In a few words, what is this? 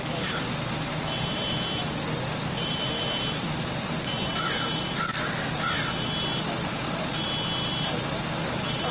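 reversing alarm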